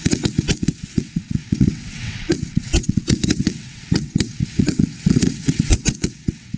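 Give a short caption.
Rifle fire from a line of shooters.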